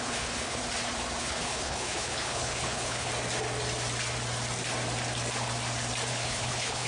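Water trickling and splashing in a water-play exhibit of swivelling pans, a water wheel and tipping buckets, with irregular small splashes over a steady low hum.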